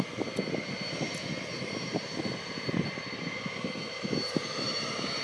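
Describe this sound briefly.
F-15 fighter jet's twin turbofan engines on landing approach.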